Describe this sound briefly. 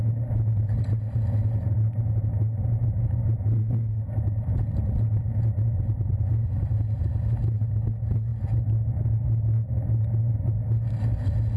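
Traffic and riding noise on wet city streets, picked up by a bicycle's handlebar-mounted camera.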